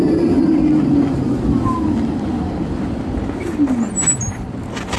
Soundscapes > Urban
final tram 20
finland, hervanta, tram